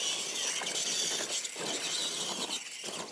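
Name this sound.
RC truck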